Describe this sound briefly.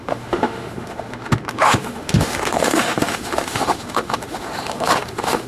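Plastic shrink-wrap crinkling and tearing as sealed boxes of baseball cards are unwrapped and opened, with cardboard and foil card packs handled; irregular rustles and sharp crackles throughout.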